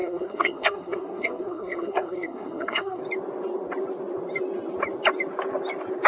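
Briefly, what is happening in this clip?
Peregrine falcons calling at the nest box as the male comes in beside the female.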